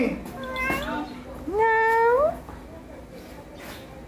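Domestic tabby cat meowing: short calls near the start, then one long, loud meow about two seconds in that holds its pitch and rises at the end.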